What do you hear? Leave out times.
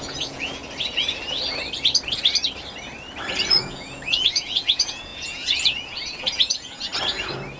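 Many small aviary finches chirping and twittering without pause: quick, overlapping high calls from several birds at once.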